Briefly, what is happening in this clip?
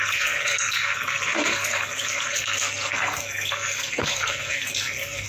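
Onion-and-cashew korma gravy boiling in a frying pan, a steady bubbling hiss, with a few light knocks of a wooden spatula and boiled eggs against the pan.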